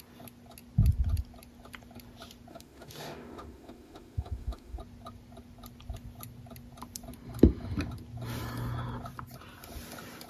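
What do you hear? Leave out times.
A bare Westclox Big Ben Style 7 alarm clock movement ticking faintly and evenly, just set going by a dab of oil on its escapement after standing still dry. A couple of handling knocks come through.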